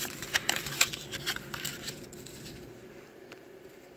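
Paper instruction leaflet rustling and crinkling as it is handled and unfolded, with a few light crackles that die away after about two seconds.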